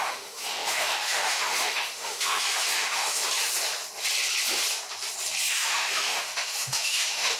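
Paper wrapping rustling and crinkling as it is pulled off a framed poster, an uneven scratchy noise that swells and dips.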